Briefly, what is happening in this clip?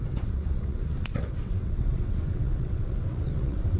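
A handheld LED flashlight being handled.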